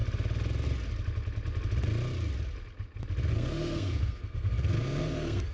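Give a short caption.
Kawasaki Ninja 250R's parallel-twin engine running under way.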